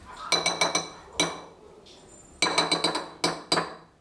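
A metal utensil clinking against dishes in two quick runs of ringing taps, the first about half a second in and the second about two and a half seconds in.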